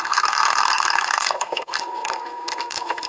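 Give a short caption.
Screwdriver turning a mounting screw to fasten a GFCI outlet into a metal electrical box.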